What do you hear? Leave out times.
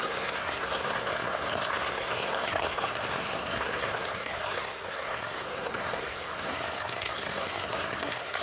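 Water running and splashing as fresh red chillies are stirred and rinsed by gloved hands in a basin of water, with a few brief splashes.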